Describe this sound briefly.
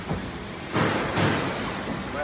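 Industrial paper guillotine cutter running.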